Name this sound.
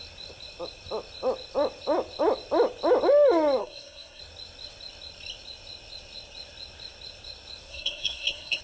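owl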